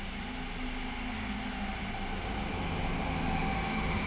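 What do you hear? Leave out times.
Steady low rumble.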